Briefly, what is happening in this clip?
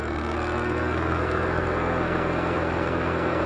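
Beechcraft Bonanza's piston engine and propeller heard from inside the cockpit.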